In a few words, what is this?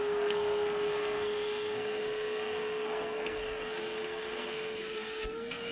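shop vacuum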